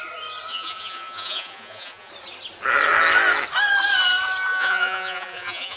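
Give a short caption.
Farmyard animal ambience.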